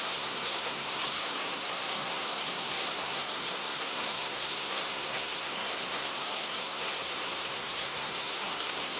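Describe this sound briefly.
Steady, continuous rain falling: an even hiss of drops with fine ticks of single drops scattered through it, unchanging in strength.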